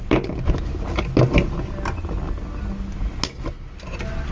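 A few scattered sharp knocks and clicks of hand work with a screwdriver, over a steady low rumble.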